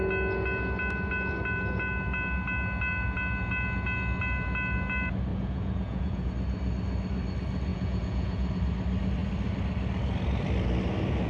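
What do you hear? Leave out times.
Approaching EMD SD40-2 diesel locomotive sounding its multi-note air horn in the grade-crossing signal: two long blasts, a short one.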